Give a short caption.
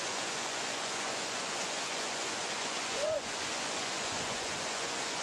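Small waterfall in a mountain stream, heard up close: water pouring over rocks in a loud, steady rush.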